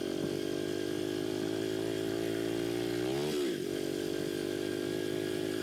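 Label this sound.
dirt bike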